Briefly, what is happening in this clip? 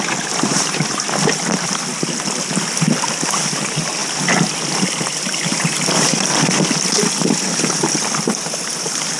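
Irregular scuffs and knocks of boots and hands on wet rock while scrambling up a gully, over a steady hiss of wind and running water.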